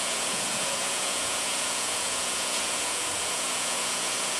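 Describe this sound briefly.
Steady factory hum and hiss of ventilation and machinery in a battery assembly hall, even and unbroken throughout.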